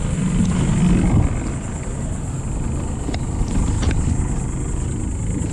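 Boat outboard motor running steadily at low speed under way, heard from the bow with water and wind noise; the engine is running rough. A few light knocks from the bow line and cleat.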